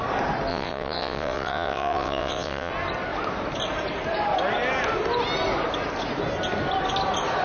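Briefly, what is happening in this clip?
A basketball bouncing on the court in short, irregular knocks, over a steady murmur of voices from the crowd.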